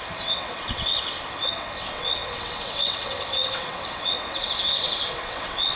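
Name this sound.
cicada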